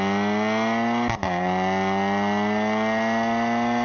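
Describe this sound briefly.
Volkswagen Golf MK7 R's turbocharged 2.0-litre four-cylinder through an ARMYTRIX valvetronic exhaust, accelerating.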